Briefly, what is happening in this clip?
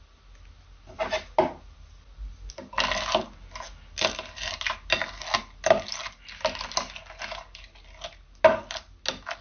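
Plastic pearl and fishbowl beads clacking and crackling against each other and a glass dish as a plastic spatula stirs them through wet clear glue.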